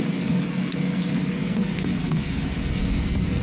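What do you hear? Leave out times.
Bow-mounted electric trolling motor running with a steady hum, with water sounds around the jon boat's hull.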